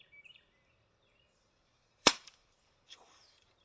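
A single shot from a Brocock Atomic XR .22 pre-charged pneumatic air pistol a little over two seconds in: one sharp crack. Birds chirp faintly just before it.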